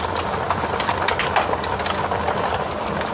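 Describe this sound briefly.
Fire crackling: a steady hiss of burning with frequent small crackles and three sharper pops spread through.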